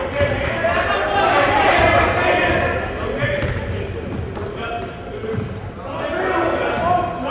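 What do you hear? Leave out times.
Basketball game sound in an echoing gym: a ball dribbling on the hardwood floor and sneakers squeaking in brief high chirps as players run, with crowd voices in the background.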